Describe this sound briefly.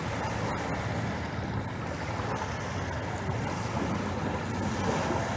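Small, gentle sea waves breaking and washing onto a pebble beach, a steady wash with no separate crashes.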